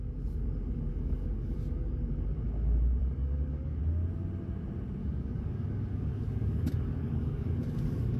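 2007 Ford F-350's 6.0-litre Powerstroke V8 turbo-diesel pulling away, heard from inside the cab as a steady low rumble with road noise. A single sharp click about six and a half seconds in, and a faint high whistle that comes in toward the end as boost builds.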